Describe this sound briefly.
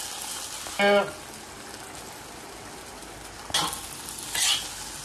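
Beef, carrot and potato frying in a wok with a steady sizzle. A metal spatula scrapes and clatters against the wok in several sharp bursts as the food is stirred.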